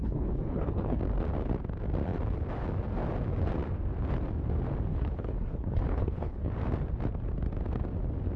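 Heavy wind buffeting the microphone on a fast mountain-bike descent down a dirt trail, mixed with the tyres running over the dirt and frequent knocks and rattles from the bike over small bumps.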